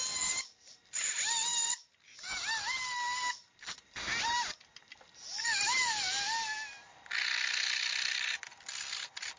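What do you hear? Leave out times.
Flexible-shaft rotary tool grinding a window into a steel Beretta 92 magazine, its high whine rising and falling in pitch as the bit bites and eases off, in several short stretches broken by brief gaps.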